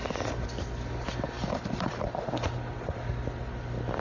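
Handling noise from a phone camera being gripped and moved: a scatter of short knocks and taps, the loudest two close together about two seconds in, over a steady low hum.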